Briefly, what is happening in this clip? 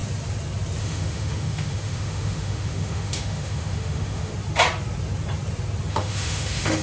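Wok range running with a steady low hum.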